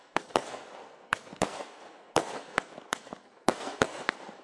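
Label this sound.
fireworks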